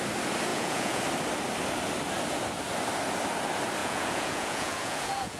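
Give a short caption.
Ocean surf breaking and washing up the beach: a steady rushing noise.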